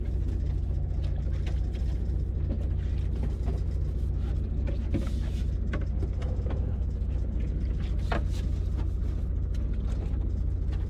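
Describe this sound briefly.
Fishing boat's engine running steadily, a constant low hum, with scattered faint clicks and knocks over it.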